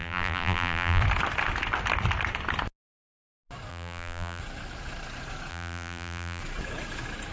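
Audience clapping for about three seconds. The sound then cuts out briefly and gives way to steady outdoor background noise with a car engine running.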